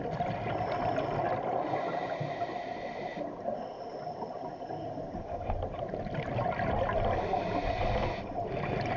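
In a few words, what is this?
scuba bubbles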